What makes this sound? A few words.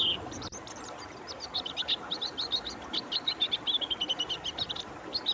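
red siskin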